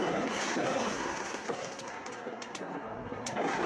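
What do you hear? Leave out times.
Fireworks going off nonstop, a dense barrage of overlapping bangs and crackles with no pause.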